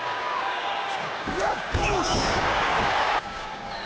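Wrestling arena audio: shouting voices over crowd noise, with a sharp thud of a body hitting the ring mat about two seconds in, just after a smaller knock. The sound drops suddenly a little before the end.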